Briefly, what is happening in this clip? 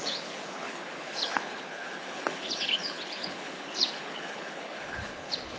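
Small birds chirping: short, high, downward-sliding calls scattered throughout over a steady outdoor hiss.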